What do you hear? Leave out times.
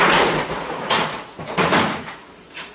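A few knocks and clatters.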